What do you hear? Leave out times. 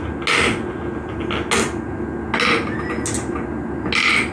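Small round playing pieces dropped one by one into the pits of a wooden Gurpale board (a mancala-type sowing game), clicking sharply at irregular intervals.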